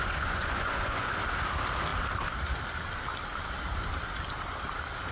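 Rain falling on the trees and the wet paved path, a steady hiss with a low rumble underneath, easing a little about halfway through.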